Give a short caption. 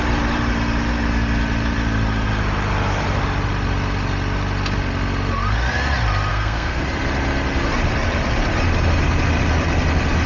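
Kawasaki Ninja H2 SX supercharged inline-four motorcycle engine running with wind noise as the bike rides.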